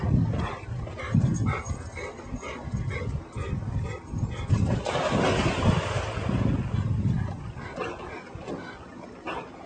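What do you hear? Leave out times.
A retriever wading and splashing through shallow water as it searches for a thrown rock, with dog sounds.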